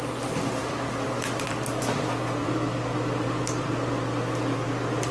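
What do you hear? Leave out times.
Steady low hum with a faint hiss, broken by a few scattered light clicks.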